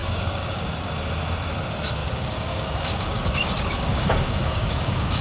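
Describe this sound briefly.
Vehicle engine idling with a steady hum.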